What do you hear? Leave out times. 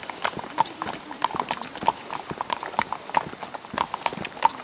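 Hooves of a group of walking horses on an asphalt road.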